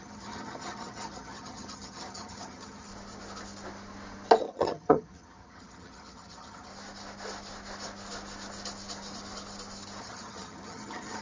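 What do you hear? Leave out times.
Paintbrush scrubbing spirit stain onto a wooden bowl: bristles rubbing on the wood in a steady scratchy hiss with short pauses.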